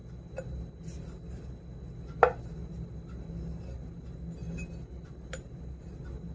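Wooden rolling pin clicking and knocking against a metal rolling board as small puris are rolled out: a few light clicks and one sharper knock about two seconds in, over a faint steady low hum.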